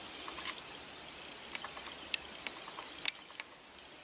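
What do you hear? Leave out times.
Outdoor ambience of faint, high, short chirps of small birds, with scattered sharp clicks and crackles over a steady hiss.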